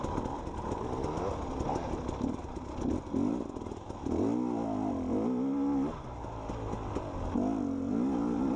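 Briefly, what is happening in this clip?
Dirt bike engine revving up and down as the rider works the throttle on a tight trail, its pitch rising and falling again and again.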